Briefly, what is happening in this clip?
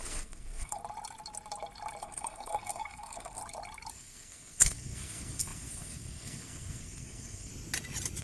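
Jetboil gas canister stove being lit.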